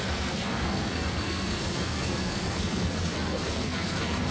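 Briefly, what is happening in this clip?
Freight train's covered hopper cars rolling past close by: a steady, loud rumble and rattle of steel wheels on the rails.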